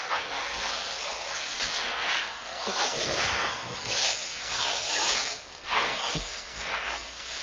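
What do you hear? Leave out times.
Dry fallen leaves in a wooden compost bin rustling and crunching as a garden fork turns and mixes the pile.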